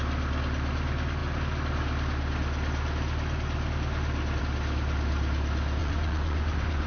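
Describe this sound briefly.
John Deere 310SE backhoe's four-cylinder diesel engine running steadily while the backhoe arm lifts a cedar log.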